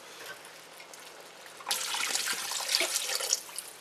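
Chicken broth poured from a can into a pot of browned sausage, beans and tomatoes: a splashing gush of liquid that starts about two seconds in and lasts nearly two seconds before easing off.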